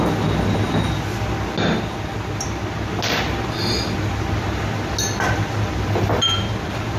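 Metal tools and parts clinking and knocking: about five sharp metallic knocks, each with a brief ringing tone, the loudest about one and a half seconds in.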